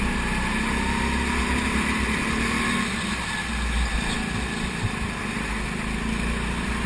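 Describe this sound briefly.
Go-kart engine heard from onboard at racing speed, its pitch rising as it accelerates out of corners and falling as the throttle comes off, over and over through the lap.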